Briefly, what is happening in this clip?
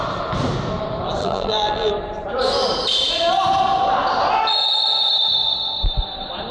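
A basketball bouncing on an indoor court during a game, with players' voices and shouts echoing in a large hall.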